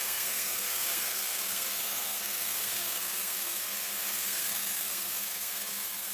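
Tamarind water poured into hot oil in a kadai, hissing and sizzling loudly as the water hits the oil. A steady hiss that eases only slightly.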